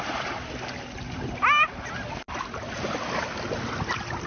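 Light surf lapping in the shallows of a sandy beach, with wind on the microphone. About one and a half seconds in, a short high call with a wavering, rising pitch stands out as the loudest sound, and the sound cuts out for an instant just past halfway.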